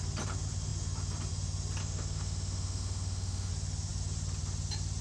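Steady high insect chirring over a steady low mechanical drone, with a faint click about half a second in.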